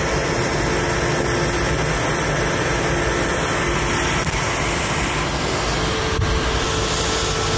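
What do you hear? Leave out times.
Ferrite transformer of a home-built Tesla resonator driver circuit running with a thin, very high-pitched whine over a steady hiss.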